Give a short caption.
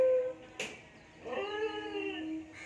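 Animal cries.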